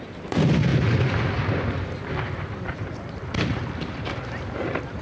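Aerial firework shells bursting, No. 5 (15 cm) shells. A sharp bang about half a second in is followed by a long echoing tail that fades over a couple of seconds. A second sharp report comes about three and a half seconds in, and a fainter pop near the end.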